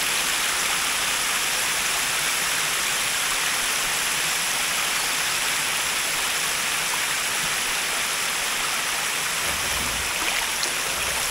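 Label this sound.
river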